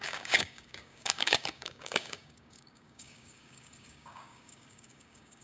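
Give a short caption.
Fidget spinner handled and flicked close to the microphone.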